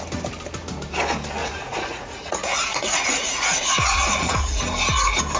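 A utensil stirring and scraping against a stainless steel saucepan, with many quick clinks, while the soy, vinegar and honey sauce sizzles lightly on the heat. The stirring gets busier and louder about halfway through.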